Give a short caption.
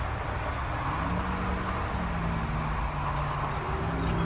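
Retractable cargo area cover of a Honda CR-V being pulled out across the cargo area.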